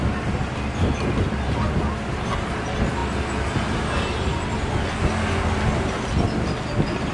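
Wind buffeting an outdoor microphone: a continuous low rumble under a rushing noise.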